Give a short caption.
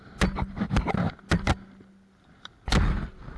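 Loud, irregular knocks, scuffs and rustling close against the microphone as a sheep is grabbed and handled, wool and clothing rubbing over the camera.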